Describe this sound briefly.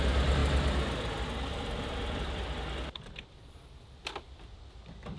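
A Ford F-150 pickup running with a low rumble as its tyre rolls onto a plastic traction board on grass.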